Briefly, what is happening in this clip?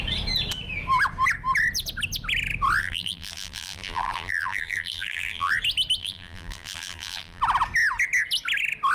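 White-rumped shama (murai batu) giving its aggressive fighting calls, 'kretekan' and 'tembakan'. These are rapid crackling clicks mixed with quick up-and-down whistled sweeps, coming in repeated bursts.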